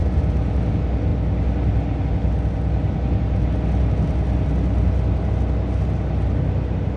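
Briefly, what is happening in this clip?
Car driving at highway speed: a steady low hum of engine and tyre noise on the road.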